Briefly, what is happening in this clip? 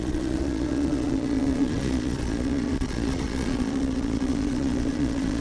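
Yamaha YZF-R6 inline-four engine accelerating hard. Its note rises, dips briefly.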